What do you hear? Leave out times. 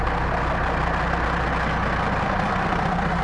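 Thai diesel railcar passing slowly close by, its engine running with a steady low hum.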